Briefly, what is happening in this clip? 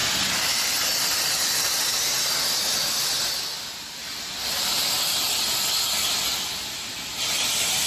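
BR Standard Class 9F steam locomotive 92214 moving off slowly, its open cylinder drain cocks venting steam in loud hissing surges.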